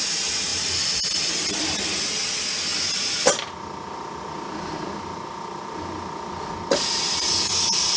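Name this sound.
vacuum gripper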